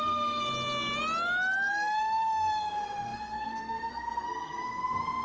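Fire truck siren wailing as a ladder truck drives along. It is loud and steady-pitched at first, then dips slightly and glides up about half a second in, and keeps rising slowly after that, with a low rumble underneath.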